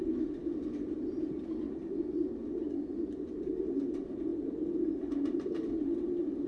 Pigeons, R.Delbekestraat Zoersel, KLANKLANDSCHAP#3 (BAS)
Zoersel, Belgium